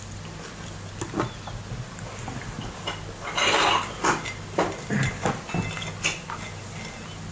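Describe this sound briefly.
Table knife scraping and clinking against a plate and a bread roll as butter is spread on it, in short scattered bouts.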